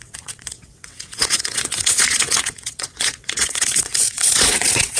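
Pokémon card booster pack wrapper being torn open and crinkled: a run of crackling rustles starting about a second in, loudest near the end.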